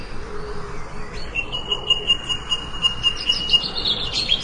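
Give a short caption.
Birdsong from several birds.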